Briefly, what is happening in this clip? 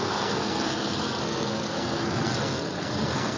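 Several dirt-track street stock race cars running at racing speed around the oval. Their engines make a loud, continuous noise, with a few engine tones drifting slowly up and down as the cars pass and turn.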